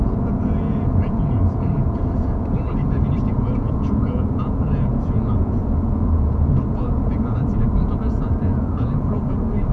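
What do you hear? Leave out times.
Moving car heard from inside the cabin: a steady low rumble of tyres and engine on the road.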